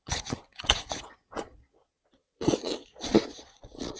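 Close-miked chewing and crunching of a mouthful of rice and fried pork, in irregular crisp bites that come in two bunches, the second starting a little past halfway.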